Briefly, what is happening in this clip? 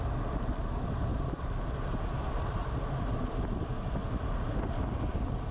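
Loud, steady wind rush over the microphone of a camera riding on a bicycle descending at speed, with the bike's road noise underneath.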